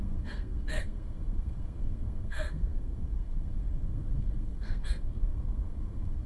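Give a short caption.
A person gasping for breath in short, sharp gasps.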